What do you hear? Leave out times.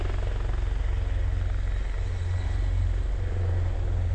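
Eurocopter EC725 / Helibras H-36 Caracal twin-turbine helicopters running on the ground with rotors turning: a steady deep rotor beat under turbine whine.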